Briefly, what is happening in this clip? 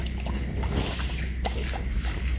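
Mother dog and puppies eating from food trays, with scattered wet chewing and lapping clicks.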